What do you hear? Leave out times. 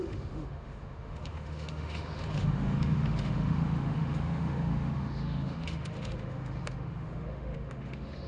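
A cat crunching dry kibble close by, in quick crisp clicks, while small birds chirp in short calls.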